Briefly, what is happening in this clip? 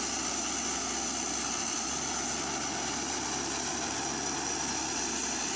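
Diesel engines of hydraulic excavators running steadily under working load, with a thin high whine held above the drone.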